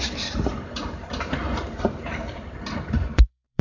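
Light clicks, taps and rustling of a hang-on algae scrubber unit, its airline tubing and cable being handled and fitted against an aquarium's glass rim. A sharp click comes near the end, followed by a moment of dead silence.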